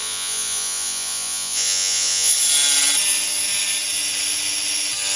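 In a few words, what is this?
angle grinder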